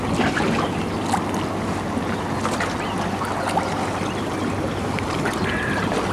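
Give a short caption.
Harbour ambience: water lapping against a moored wooden boat and the stone quay, with scattered small knocks and clicks.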